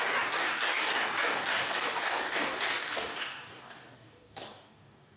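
Small audience applauding, the clapping thinning out and dying away about three and a half seconds in; a single knock follows shortly after.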